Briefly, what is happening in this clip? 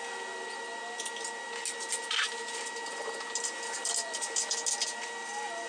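Sped-up workshop sound of hands and tools on a Lotus Elise's 2ZZ-GE engine as the ignition coil packs are pulled: rapid scattered clicks and clatter over a steady high hum.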